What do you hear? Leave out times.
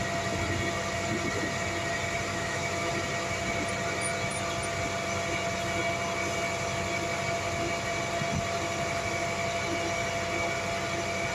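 Diesel engines of a dump truck and an asphalt paver running steadily, with a constant high whine layered over the engine noise, while the truck tips its bed to feed asphalt into the paver's hopper.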